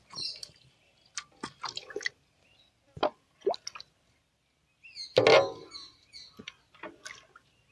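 Watermelon pulp and juice being stirred with a wooden stick in a large steel pot: wet sloshing and plopping in short, irregular strokes.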